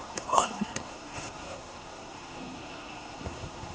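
A pause in a man's speech at a microphone: faint mouth sounds and a short click in the first second and a half, then quiet room tone with a faint steady hum.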